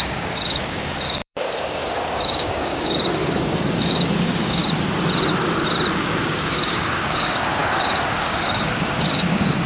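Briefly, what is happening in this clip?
Looped forest ambience.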